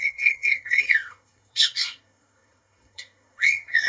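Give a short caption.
Male cockatiel repeatedly calling to his mate.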